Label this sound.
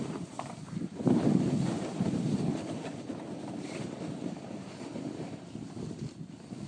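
wind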